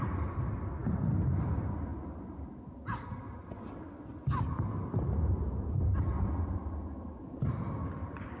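Bare feet stepping and stamping on foam mats and karate uniforms snapping as three girls perform the kata Heian Shodan together: several sharp, irregular thuds a second or so apart over a low murmur.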